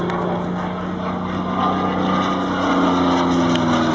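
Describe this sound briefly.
North American P-51D Mustang's Packard Merlin V-1650-7 supercharged V12 engine droning in a fly-by, growing louder as the aircraft comes closer.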